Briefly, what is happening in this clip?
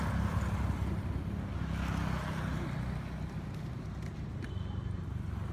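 A motor vehicle's engine runs steadily as a low hum.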